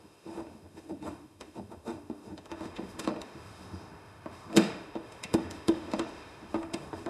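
Hand screwdriver driving screws into a metal electrical box and its cover: a run of faint, irregular clicks and short scrapes, with a sharper click about four and a half seconds in.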